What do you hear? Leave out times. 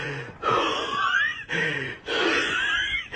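A person breathing hard and loud through a small gap in bedcovers, several heavy in-and-out gasps with a wheezy whistle and some low voiced groaning.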